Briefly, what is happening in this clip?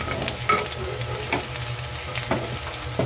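Sliced onions and garlic frying in hot oil with a steady sizzle, broken by the scrape and tap of a slotted spatula stirring them in the pan.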